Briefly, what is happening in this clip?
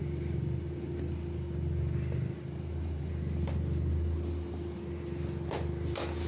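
Black-and-white domestic cat purring steadily while being stroked by hand, the purr swelling and fading in slow cycles.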